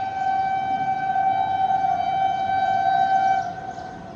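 Train horn sounding one long, steady note for nearly five seconds, easing a little near the end and then cutting off abruptly.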